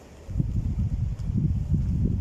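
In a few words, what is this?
wind noise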